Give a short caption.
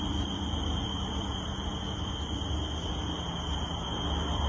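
Cicada drone held at one steady high pitch, over a low rumble and a faint even hiss.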